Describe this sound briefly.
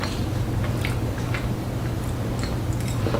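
A person chewing a forkful of cooked lupin-flour pasta, quietly and with scattered small clicks.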